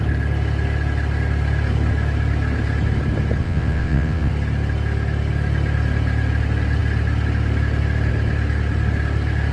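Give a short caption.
A small river boat's engine running steadily at constant speed, a deep even drone that does not change.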